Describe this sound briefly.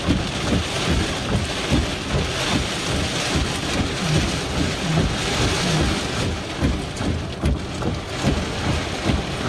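Heavy rain hammering on a car's roof and windshield, heard from inside the cab, with a constant irregular low rumble under it.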